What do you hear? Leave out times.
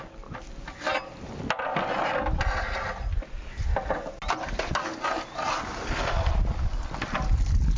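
Metal ladle stirring and mashing boiled mutton in a large cooking pot, scraping with repeated clinks and knocks against the pot: the meat being pounded down for haleem.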